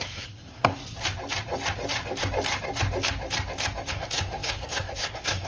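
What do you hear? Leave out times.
Large kitchen knife finely slicing a scallion on a wooden chopping board.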